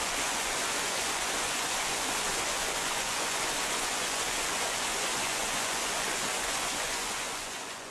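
Small waterfall splashing steadily in an even rush of water, fading out near the end.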